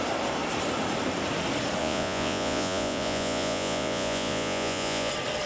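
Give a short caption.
Diesel-hauled freight train of tank wagons passing at close range.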